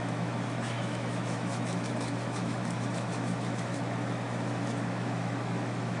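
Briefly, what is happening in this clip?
Steady low electrical hum, as from a kitchen fan or appliance motor, with faint light ticks and scrapes of a fillet knife cutting along a salmon fillet.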